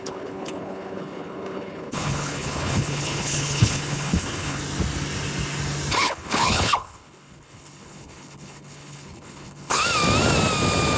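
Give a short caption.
Handheld power tool run in several bursts, each starting and stopping abruptly.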